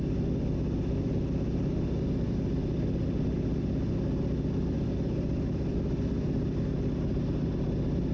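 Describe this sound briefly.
Zlin Z-37A-2's nine-cylinder M-462RF radial engine and Avia V-520 propeller running at a steady cruise setting in flight, heard from inside the cockpit.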